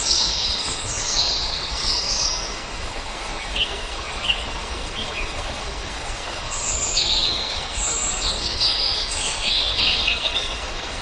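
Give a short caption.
Nature ambience.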